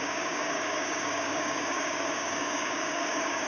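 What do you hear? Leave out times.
Large Freeze-Breeze air rotor fan running at full mains power, a steady motor whir with air rushing out.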